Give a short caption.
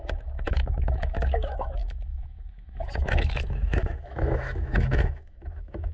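Muffled underwater sound picked up by a GoPro through its waterproof housing: a steady low rumble with irregular gurgles, sloshes and knocks of water moving around the camera.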